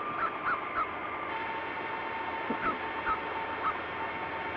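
A Pomeranian yapping rapidly, short high barks about three a second, with a thin steady whine behind them.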